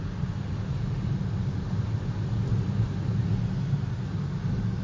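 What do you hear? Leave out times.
Steady low engine and road rumble of a Suzuki S-Presso heard from inside its cabin while driving.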